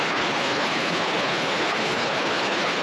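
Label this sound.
brook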